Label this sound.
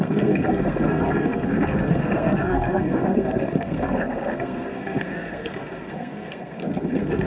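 scuba regulator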